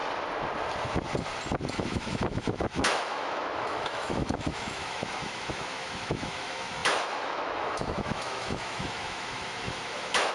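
Four single shots from a .45-calibre Glock pistol, one every three to four seconds, each a sharp crack that rings on briefly in the range's enclosed lane.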